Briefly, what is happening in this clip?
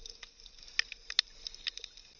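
Underwater sound picked up through a sealed action-camera housing: muffled water movement with scattered sharp clicks and crackles, over a faint steady hum.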